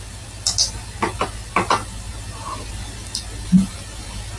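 A few sharp computer mouse clicks at irregular intervals, about six in all, with a soft low thump near the end.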